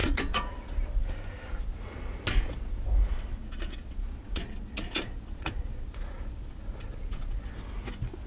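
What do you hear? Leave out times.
Scattered metallic clicks and knocks of a steel bicycle handlebar and stem being handled and fitted to an old Romet Wigry-type bicycle frame.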